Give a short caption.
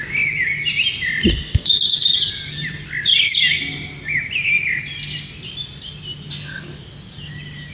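Small birds chirping and twittering in irregular bursts of quick high chirps and short warbled phrases, with quieter gaps between, over a faint steady low hum.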